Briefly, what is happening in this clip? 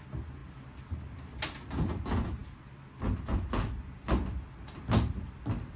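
Wooden panel being handled and test-fitted against a wooden frame and the fibreglass hull: a run of irregular knocks, thumps and bumps as it is shifted and pushed into place.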